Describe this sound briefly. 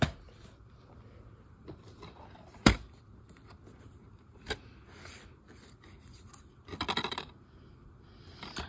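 Plastic DVD cases being handled: clicks, scrapes and rattles of the cases being opened, shut and moved, in bursts.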